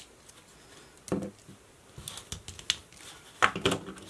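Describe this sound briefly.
Hard plastic joints of a Beast Wars Tripredacus combiner toy clicking as it is bent and swivelled by hand.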